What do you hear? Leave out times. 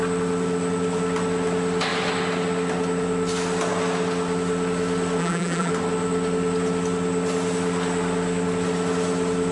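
Steady hum of cheese-plant machinery: a constant drone with several held tones, with a few brief rustling noises over it.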